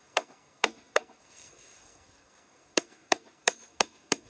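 Hammer tapping the wooden boards of a flat-pack beehive brood box together, knocking the joints closed. Three sharp knocks, a pause of nearly two seconds, then five more at about three a second.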